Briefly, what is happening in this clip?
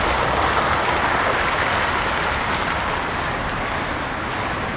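Road traffic running steadily.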